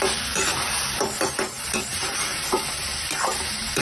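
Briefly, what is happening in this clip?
Flat steel spatula scraping and knocking against a steel pan as grated carrot halwa is stirred and fried after the sugar has gone in, with a steady sizzle underneath.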